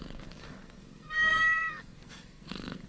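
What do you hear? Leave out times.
Cat mewing.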